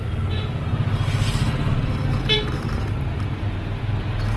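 Plastic toy truck rolling over gritty dirt ground, its hard plastic wheels making a steady low rumble.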